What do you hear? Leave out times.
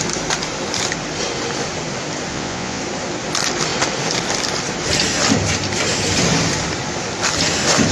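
Steady running noise of factory packaging machinery, with irregular clicks and clatter and a few dull thumps, as filled plastic bags are handled around the weighing scale.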